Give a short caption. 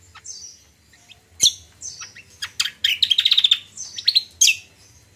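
Caged kacial songbird singing: a rapid run of short, sharp chirps, broken by a few louder trilled phrases, under a faint steady low hum.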